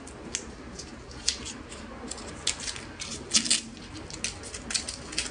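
Foil wrapper of a fish stock cube being peeled open by hand: light, irregular crinkling and crackling, loudest a little past halfway.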